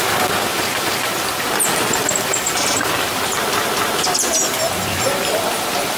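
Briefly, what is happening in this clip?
Small songbirds giving high, thin, very short calls.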